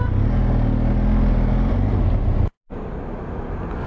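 Road vehicle engine, a low drone that swells and then fades. A brief drop to silence follows, then loud rushing wind noise over the microphone of a moving motorcycle.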